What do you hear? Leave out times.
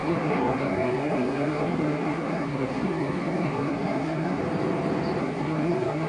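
Passenger train running at speed, heard from inside the carriage: a steady rumble of wheels on the track, with a few faint steady whining tones over it.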